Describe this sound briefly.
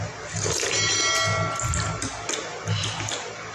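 Eating sounds of two people eating instant noodles.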